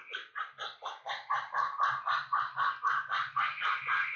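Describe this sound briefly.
Model steam locomotive running on the layout.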